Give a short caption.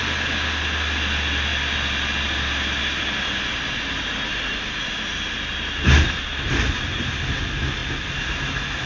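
Rotax 912 iS Sport engine and propeller of a small flying boat droning steadily, heard inside the cockpit while the hull runs on the water.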